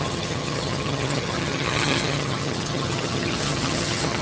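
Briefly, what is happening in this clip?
Saltwater aquarium's water circulation: water trickling and pouring steadily over a constant low pump hum.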